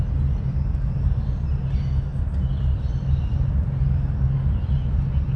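Steady low rumble of distant city traffic, with faint bird chirps scattered through it.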